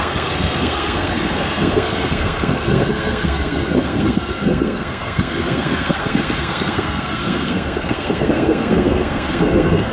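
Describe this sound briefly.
Kubota tractor's diesel engine running steadily under load while plowing.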